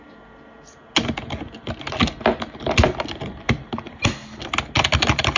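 Keys of a small hot-swappable mechanical keyboard being typed on: quiet for about a second, then a quick, irregular run of key clicks that comes faster near the end.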